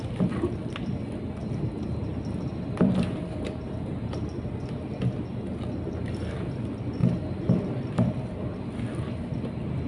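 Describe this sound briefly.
Silicone spatula stirring a thick, wet prawn-and-flour batter in a plastic bowl, with steady squelching and scraping.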